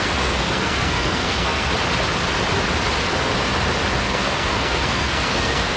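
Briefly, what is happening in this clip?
Rushing water of a mountain headwater stream, a loud, steady wash of noise without a break.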